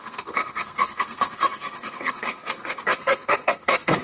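Coconut pieces grated by hand on a small flat metal grater: quick, even rasping strokes, one after another.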